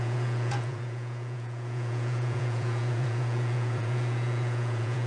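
Chicken broth being poured into a hot, simmering stainless steel pan of chicken stew, with a hiss that grows louder about one and a half seconds in. Under it runs a steady low hum, the loudest sound, and there is a single knock about half a second in.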